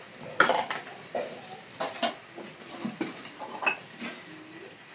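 Light, scattered clinks and knocks of metal utensils against an aluminium cooking pot and a steel plate.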